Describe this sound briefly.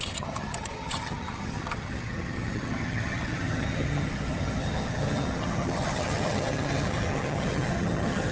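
Car driving on a gravel road: low engine and tyre rumble with gravel noise, growing steadily louder, heard from inside the cabin.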